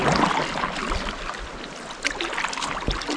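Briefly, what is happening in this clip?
Water splashing and trickling around a sea kayak, with scattered drips.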